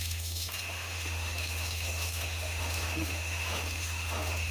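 Tap water running onto a dirty ayote squash as it is scrubbed by hand with a soapy sponge, with a steady low hum underneath.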